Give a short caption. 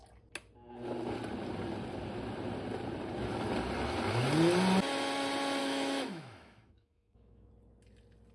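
A quiet trickle of water poured into a plastic blender jar.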